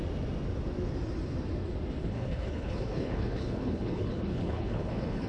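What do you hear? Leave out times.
A freight train of autorack cars passing close at speed: a steady rumble of wheels on rail.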